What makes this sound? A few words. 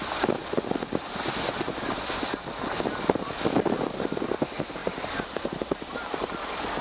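car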